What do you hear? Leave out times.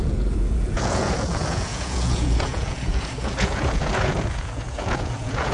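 Steady low road and engine rumble of a moving car.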